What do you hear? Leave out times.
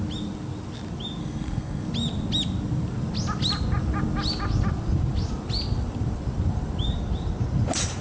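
Birds chirping repeatedly in short arching calls over a low outdoor rumble.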